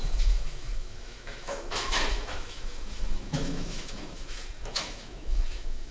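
Elevator's sliding doors opening, with a short high beep right at the start, then a few knocks and a low rumble as someone steps out and walks away with the camera.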